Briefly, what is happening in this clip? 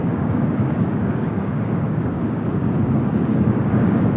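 Wind blowing across an exposed hillside and over the phone's microphone.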